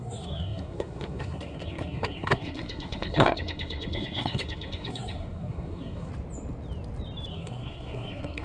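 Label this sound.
bird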